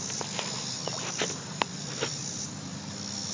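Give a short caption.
Steady chorus of insects with a few small water ticks.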